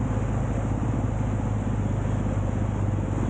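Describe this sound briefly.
Motorcycle engine running steadily under the rider, heard from on the bike, its pitch shifting slightly a couple of times, with road traffic around it.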